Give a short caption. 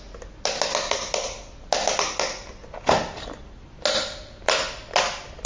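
Silicone bubble buttons of an electric quick-push pop-it game being pressed by fingers, each press a sharp click.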